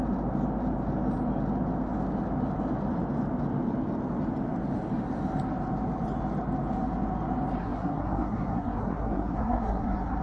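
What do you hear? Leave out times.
Steady cabin noise inside a Boeing 767-300ER in flight: engine and airflow noise, a constant low rush with a faint steady hum.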